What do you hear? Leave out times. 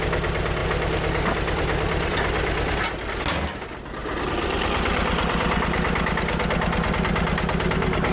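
Old tractor engine running with a steady, even chugging.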